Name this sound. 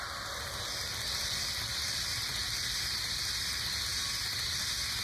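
hiss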